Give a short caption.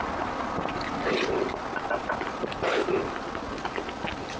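Close-up eating sounds: wet chewing and slurping of rice in sauce, with a wooden spoon scraping and knocking against a ceramic bowl.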